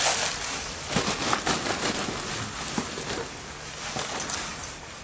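Rustling and handling of outdoor gear and clothing, with a few light knocks, coming in short uneven bursts.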